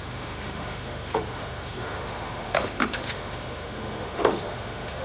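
A few light clicks and knocks as a diesel fuel filter element and its plastic cap are handled and set onto the filter housing, over a steady low hum.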